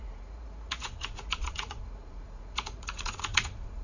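Typing on a computer keyboard as a password is entered: a quick run of keystrokes about a second in, a second run about three seconds in, and one more keystroke near the end, over a low steady hum.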